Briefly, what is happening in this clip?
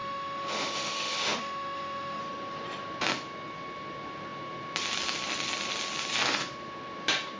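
A series of short arc-welding tacks on square steel tube.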